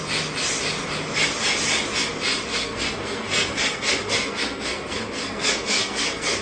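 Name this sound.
body movement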